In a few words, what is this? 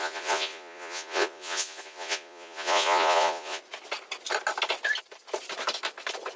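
plastic packaging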